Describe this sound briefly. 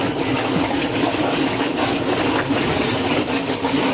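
Electric drum-type chicken plucker running, its spinning rubber-fingered plate plucking a bird: a loud, steady mechanical rattle over a constant hum.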